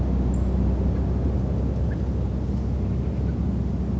Birds and insects in the wood. This was not recorded on the soundwalk on the World Listening Day, but the day after the 19th july. The WLD was rather windy so I want to include one recording with less surrounding wind in this collection, just to give an idea. The wind is really changing all the soundscape in the woods and surroundings.